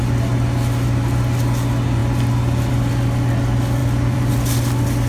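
Steady low machine hum of a refrigerated sandwich prep counter, unchanging, with a faint brief rustle of gloved hands on deli meat and paper about four and a half seconds in.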